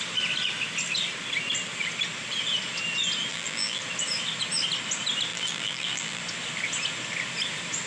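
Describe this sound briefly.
Many small birds chirping and twittering at once, a dense, unbroken chorus of short high calls over a steady outdoor hiss.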